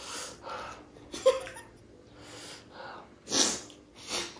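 A person eating dahi puri, with a few short breathy sounds and a sharp mouth click about one and a half seconds in; the loudest breaths come near the end.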